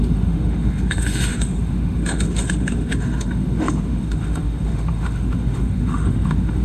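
Light metallic clicks and taps as a steel pin is threaded by hand into an injector cup installation tool, over a steady low hum.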